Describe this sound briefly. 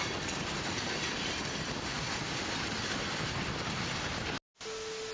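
Freight train cars rolling past close by: a loud, steady rush of wheels on the rails.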